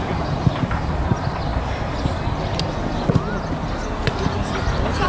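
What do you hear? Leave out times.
Football being kicked on a grass pitch: several sharp thuds.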